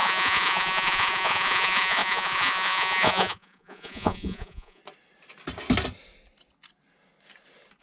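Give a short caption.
Black+Decker cordless drill drilling out the rivets on an aluminium light fixture, in two runs.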